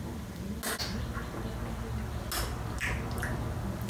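A few short, sharp mouth smacks, the loudest about a second in and three more in the second half, from chewing a caramel candy.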